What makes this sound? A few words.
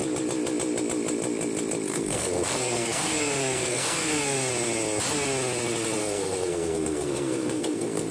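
chainsaw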